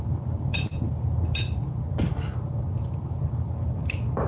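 Close-miked eating of a mouthful of rice: several sharp, wet clicks and smacks spaced irregularly, one loudest about one and a half seconds in, over a steady low hum.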